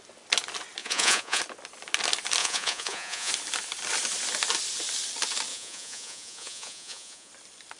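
Plastic bag of white sugar crinkling and crackling as it is handled, then a softer hiss that fades away as the sugar pours into a measuring cup.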